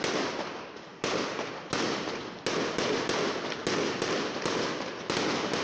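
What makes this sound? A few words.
fireworks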